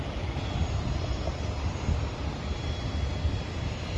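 Distant aircraft engines running across the airfield: a steady low rumble with a faint, thin high whine.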